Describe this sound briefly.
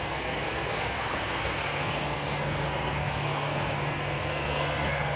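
Airbus A319-111 airliner's CFM56-5B turbofan engines running steadily at low power as it taxis: an even jet rush and whine with a low hum underneath, with no spool-up.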